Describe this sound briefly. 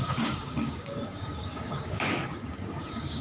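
A few scattered knocks and clatters.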